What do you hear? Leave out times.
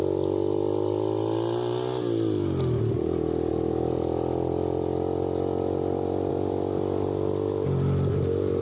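125cc motorcycle engine running while being ridden.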